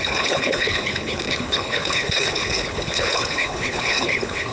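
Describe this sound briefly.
Water splashing and sloshing in irregular bursts as a long-handled tool is worked through a shallow fish pond full of dead fish, faint, as played back through a TV and re-recorded.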